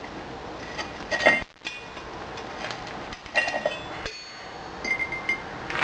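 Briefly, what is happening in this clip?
Metal clinks as a cast iron ingot and tools are handled on a steel bar, one ringing briefly.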